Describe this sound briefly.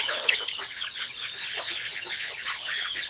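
A flock of chickens calling continuously, many short high-pitched calls overlapping.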